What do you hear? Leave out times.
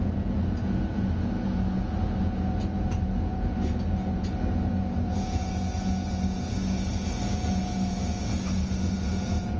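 Electric train running on the rails, heard from the driver's cab: a steady low rumble with a motor whine slowly falling in pitch.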